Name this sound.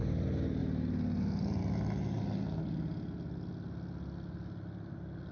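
car engine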